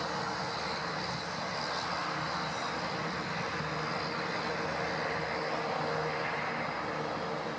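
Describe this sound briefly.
Aircraft engines running on an airfield.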